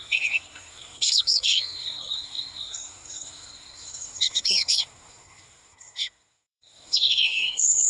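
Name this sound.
duckling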